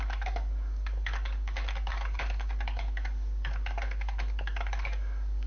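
Typing on a computer keyboard: quick runs of keystrokes with a brief pause about three and a half seconds in, stopping shortly before the end, over a steady low hum.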